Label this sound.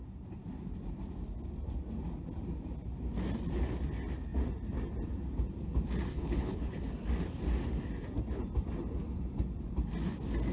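electric train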